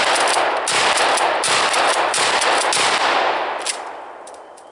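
A 12-gauge Mossberg pump-action shotgun fires once, a sharp blast followed by a long rolling echo. The echo stays loud for about three seconds, then fades and cuts off suddenly near the end.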